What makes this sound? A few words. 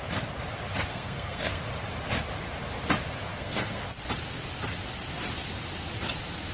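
work strokes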